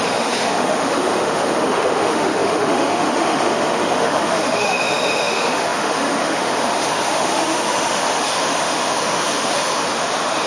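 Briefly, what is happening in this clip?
Alstom Citadis tram running off along the track, with a few brief high wheel squeals over a steady rushing noise.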